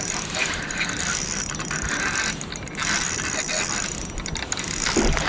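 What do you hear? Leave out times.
Fishing reel's gears and clicking mechanism running steadily while a hooked steelhead is played on light line.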